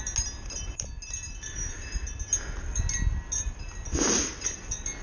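Wind chimes tinkling throughout, with two sharp clicks within the first second and a brief noisy rush about four seconds in.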